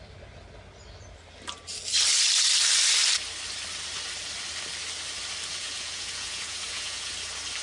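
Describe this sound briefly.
Khoyra fish coated in salt and turmeric frying in hot mustard oil in an aluminium wok.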